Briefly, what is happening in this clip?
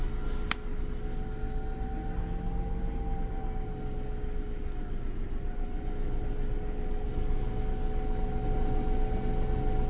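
Irisbus Cityclass Cursor CNG city bus with its Iveco Cursor 8 natural-gas engine idling: a steady low rumble under a steady two-note whine.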